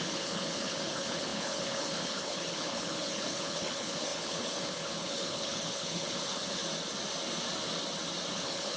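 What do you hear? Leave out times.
Vacuum cleaner running steadily, sucking the air out of a vacuum storage bag packed with a duvet. The bag shrinks flat, and the motor's hum creeps slightly higher in pitch.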